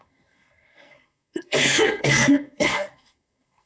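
A woman coughs three times in quick succession, about half a second apart, starting a little over one and a half seconds in.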